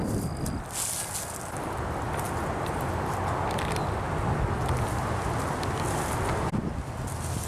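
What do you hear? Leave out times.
Wind buffeting a handheld camera's microphone.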